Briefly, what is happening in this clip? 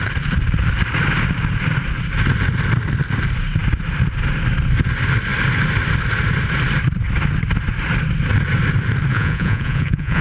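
Skis hissing and scraping through soft snow with wind rushing over the camera microphone during a fast downhill run.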